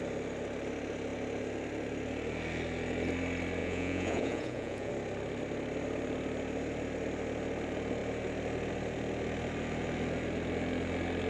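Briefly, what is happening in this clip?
Engine of the vehicle carrying the camera, running steadily as it travels down a gravel road.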